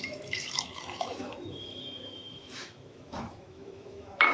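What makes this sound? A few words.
pouring milk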